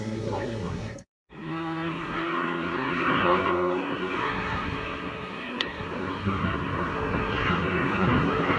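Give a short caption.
Small four-cylinder classic cars driving past one after another, each engine rising in pitch as it accelerates and dropping back at the gear changes. The sound cuts abruptly from one car to the next a few times.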